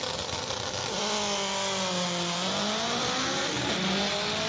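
Honda drag car's engine held at high revs at the starting line, then launching about halfway through, its pitch climbing steadily as the car accelerates down the strip.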